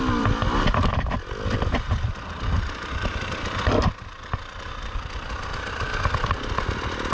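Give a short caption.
KTM dirt bike engine revving up and down again and again as it is ridden over a rutted trail.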